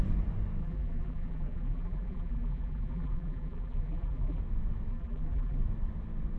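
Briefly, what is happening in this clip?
Running noise inside a JR Hokkaido 721 series electric train under way: a steady low rumble of wheels on rail with a constant hum underneath.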